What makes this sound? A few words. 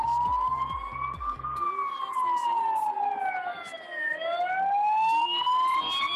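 siren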